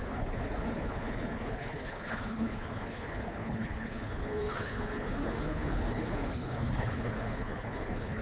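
Articulated Mercedes-Benz Citaro city bus running past close by and pulling away, its engine note rising and falling, with two short high squeaks around the middle.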